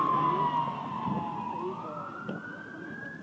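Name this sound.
siren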